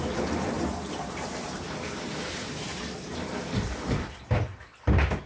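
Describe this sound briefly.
Handheld shower sprayer running steadily as water sprays onto a wet Cocker Spaniel's coat and into the bathtub.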